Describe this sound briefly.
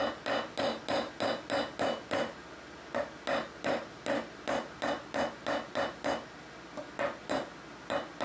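Small hammer tapping a pin punch to drive a pin out of an Ithaca Model 49 rifle's action.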